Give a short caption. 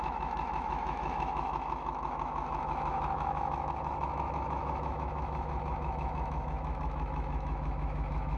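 Ford 6.9-litre IDI V8 diesel idling steadily with its diesel clatter, shortly after a cold start on glow plugs that don't work well.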